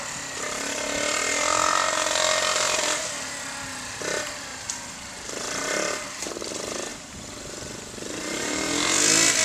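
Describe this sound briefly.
Lifan 70cc single-cylinder four-stroke dirt bike engine running as the bike is ridden past, its pitch rising and falling as it revs up and eases off several times.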